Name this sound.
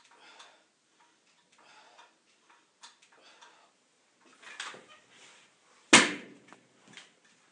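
breathing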